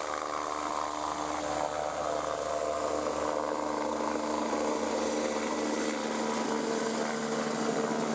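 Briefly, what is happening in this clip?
Eurocopter EC-145 (MBB BK117C-2) helicopter running at full power for take-off: a steady high turbine whine from its twin turboshaft engines over the fast beat of the rotor.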